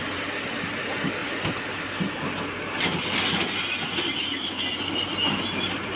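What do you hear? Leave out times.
Hitachi hydraulic excavator working, its diesel engine running steadily under load while the bucket pushes a large marble block across a truck's steel bed, with a few knocks of stone and steel.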